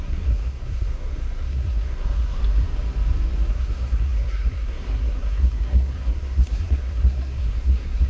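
Uneven low rumble inside a car's cabin as the car sits stopped with its engine idling.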